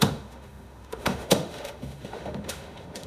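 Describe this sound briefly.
A few sharp clicks and knocks of hands working the trike's fibreglass trunk lid and spoiler, spaced irregularly, over a faint steady hum.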